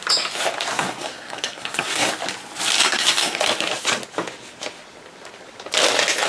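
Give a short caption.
Large clear plastic zip bag crinkling and rustling as a paper pack is worked into it, in irregular bursts.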